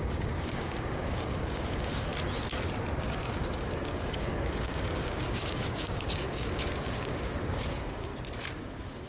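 Close handling noise: a leafy twig and clothing rustling and crackling with many small clicks over a low steady rumble, fading out at the end.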